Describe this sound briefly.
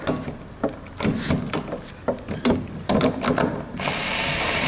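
A string of irregular metallic clicks and knocks as the pump's mounting bolts and tools are handled.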